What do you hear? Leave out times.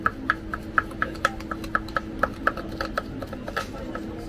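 Knife chopping boiled lamb head meat on a wooden cutting board.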